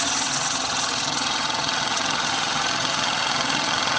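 Wilesco D10 model steam engine running steadily at a fast, even beat, with a loud rattle from its base vibrating on a ceramic tile.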